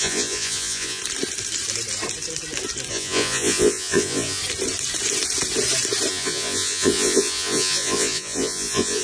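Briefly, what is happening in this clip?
Spices (bay leaves, chilies and ginger) sizzling in oil in a metal cooking pot while a spatula stirs them, scraping and knocking against the pot.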